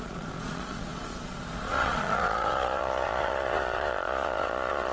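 Quad (ATV) engine running at low speed, then revved up sharply about two seconds in and held at a steady higher speed.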